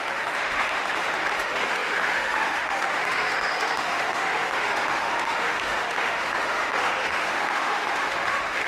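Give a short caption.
Large audience applauding, a dense, steady clapping that holds at an even level throughout.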